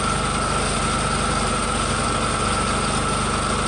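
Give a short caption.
Dredge pump's engine running steadily at an even speed, with a steady high whine over it.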